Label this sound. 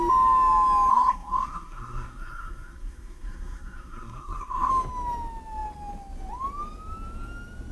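siren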